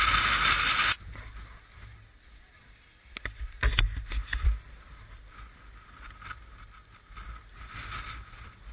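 Loud wind hiss and buffeting on a helmet-mounted GoPro, cutting off suddenly about half a second in. Then a quieter hiss of skis sliding on snow, with a few sharp clicks and low knocks around three and a half seconds in.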